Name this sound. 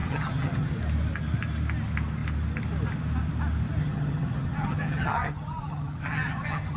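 shouting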